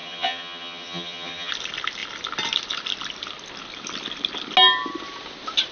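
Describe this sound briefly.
Liquid poured from an enamel ladle into large glass jars of stuffed peppers, trickling and splashing, with a few sharp knocks and clinks of the ladle against the jar and basin.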